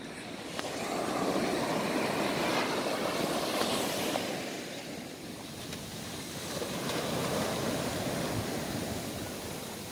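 Ocean surf: waves washing up the beach, the rushing noise swelling and easing twice.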